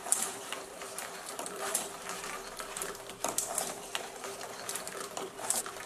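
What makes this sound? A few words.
marbles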